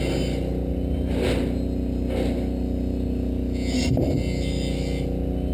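Wood-Mizer bandsaw-blade sharpener running with a steady hum. Short scrapes and rustles come from a bandsaw blade being handled, with a sharp knock about four seconds in.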